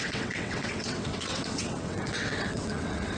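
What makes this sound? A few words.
handling noise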